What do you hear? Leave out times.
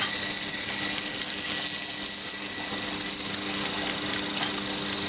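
Märklin H0 model train running on metal M-track.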